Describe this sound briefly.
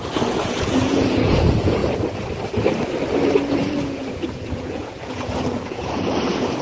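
Wind buffeting the microphone over sea waves washing against the rocks below.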